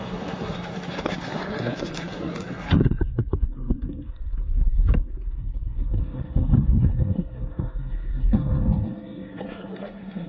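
Noisy river water, cut off about two and a half seconds in as the camera plunges underwater. Then muffled, heavy low thumps and sloshing as the camera and its pole move through the water, easing to a quieter muffled rumble about eight and a half seconds in.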